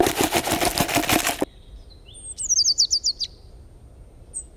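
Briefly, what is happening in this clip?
Small birds chirping in short bursts, with a few sharp clicks.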